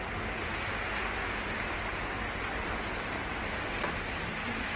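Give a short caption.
Steady hiss of heavy rain and rushing floodwater, with cars driving through the deep water on the road.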